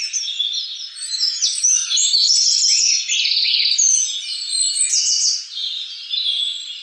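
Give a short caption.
A dense chorus of high-pitched chirping and trilling animal calls, swelling and fading in waves.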